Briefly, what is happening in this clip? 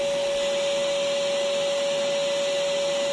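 Vacuum cleaner running steadily with a constant whine. It is powering a homemade vacuum fluid extractor that is drawing engine oil out of a generator through the dipstick tube.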